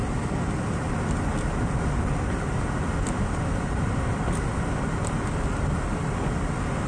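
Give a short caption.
Steady low rumble of tyres and engine heard inside a car's cabin while driving at about 30 mph on a snow-covered road.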